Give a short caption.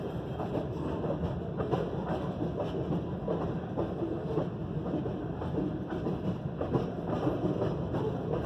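Freight train of covered hopper cars rolling past a grade crossing: a steady rumble of steel wheels on rail with a continuous clatter of clicks, heard from inside a car.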